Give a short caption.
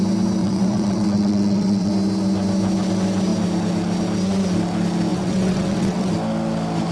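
Multirotor drone's electric motors and propellers running, heard from the drone's own camera.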